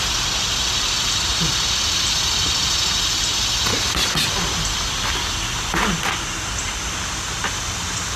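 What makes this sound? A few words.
boxing gloves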